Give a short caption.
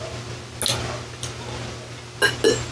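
Mouth sounds of someone eating spicy instant noodles.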